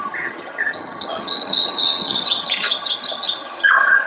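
Birdsong: a steady run of high, quickly repeated chirps, with a few lower whistled notes, a sharp click about three seconds in and a louder note near the end.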